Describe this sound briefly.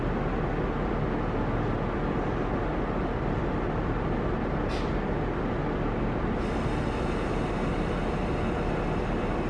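Victorian Railways X-class diesel locomotive idling at a platform, a steady low rumble under the station roof.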